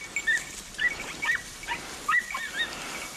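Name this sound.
dog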